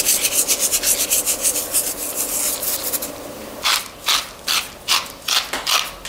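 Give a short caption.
Salt sprinkled by hand onto raw potato slices.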